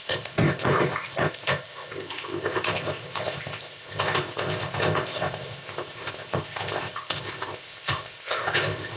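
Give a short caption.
Flour-dusted salmon pieces frying in a little oil in a nonstick pan: a steady faint sizzle with frequent irregular crackles and pops.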